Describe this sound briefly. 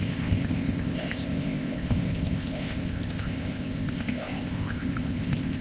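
Steady outdoor ambience: a low, fluctuating rumble of wind on the microphone with a constant high-pitched insect drone above it, and a few faint chirps.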